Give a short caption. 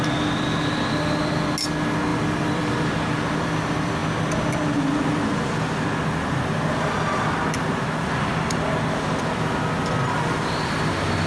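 A steady mechanical background rumble with faint steady tones.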